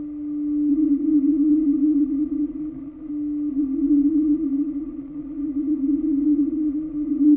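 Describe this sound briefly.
Crystal singing bowl being sung with a mallet circled around its rim.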